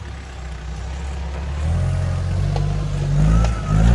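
Mitsubishi Pajero MKII's 2.8-litre intercooled turbodiesel engine pulling under load on a steep climb, getting louder about one and a half seconds in, then revving up and down.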